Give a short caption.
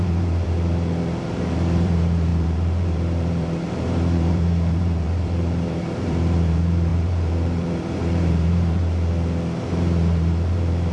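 Aircraft engine drone heard inside the cabin.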